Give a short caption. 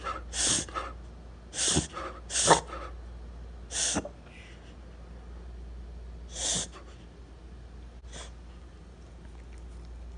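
Beagle reverse sneezing.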